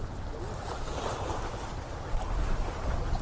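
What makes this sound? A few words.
wind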